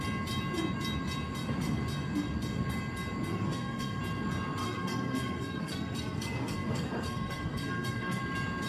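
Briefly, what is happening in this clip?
Freight train flatcars rolling past.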